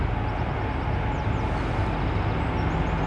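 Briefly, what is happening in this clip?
M62 diesel locomotive's two-stroke V12 diesel engine working as it pulls a train toward the listener: a steady drone with a low hum and a thin steady tone, growing gradually louder as it nears.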